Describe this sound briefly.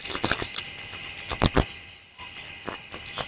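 A bat held in a gloved hand chattering.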